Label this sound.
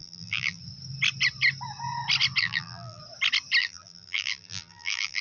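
animal calls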